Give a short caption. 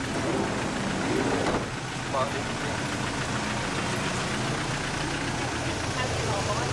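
A motor vehicle's engine idling steadily.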